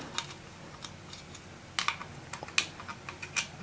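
A few faint, sharp clicks and taps as antennas are screwed onto a wireless video transmitter, the clearest about halfway through.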